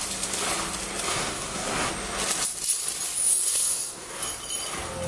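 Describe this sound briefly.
Iron chains on an elephant's legs clinking and rattling in a run of short metallic jangles as they are handled.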